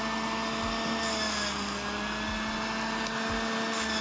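Electric juicer's motor running steadily with a whine as it presses coconut pieces with a little water.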